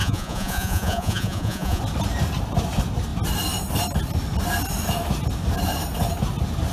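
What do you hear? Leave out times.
Long freight train of enclosed wagons rolling past, the wheels clattering over rail joints and pointwork, with short bursts of wheel squeal repeating throughout.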